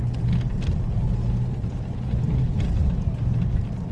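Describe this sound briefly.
Wind buffeting the microphone of a camera on a moving bicycle: a steady low rumble with scattered clicks and knocks.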